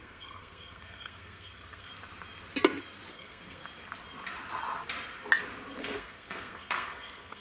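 A metal lid clanks sharply once as it is taken off a pot about two and a half seconds in, then a pot of vegetable sambar bubbles at a rolling boil, with a couple of small metallic knocks.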